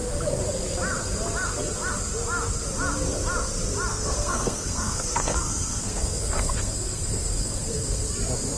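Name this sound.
bird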